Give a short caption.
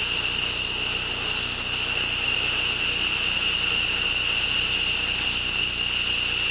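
F-15 fighters' jet engines idling on the flight line: a steady, high-pitched whine with several tones.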